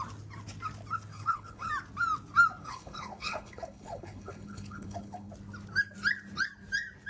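A litter of golden retriever puppies whimpering and yelping, many short high cries overlapping several times a second, each rising then falling in pitch. The cries turn higher and more insistent near the end.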